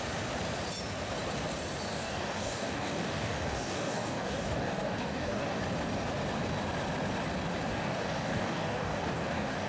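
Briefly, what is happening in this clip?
Freight cars of a CSX mixed manifest train (tank cars, boxcars and covered hoppers) rolling steadily past, their steel wheels running on the rail.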